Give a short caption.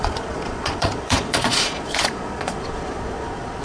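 Typing on a computer keyboard.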